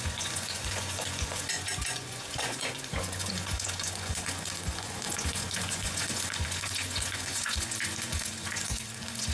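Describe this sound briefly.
Shrimp shinjo logs deep-frying in oil at about 160 °C: a steady sizzle with many small crackling pops and a few light clicks.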